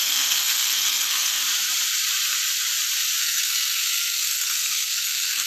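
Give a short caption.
A few faint knocks.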